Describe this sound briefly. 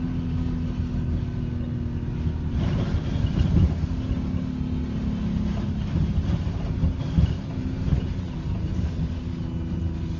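Bus engine and drivetrain heard from inside the saloon while the bus is driven.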